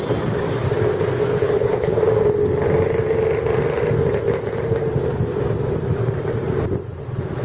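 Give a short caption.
Street traffic: motorcycles and cars passing close by, their engines running steadily.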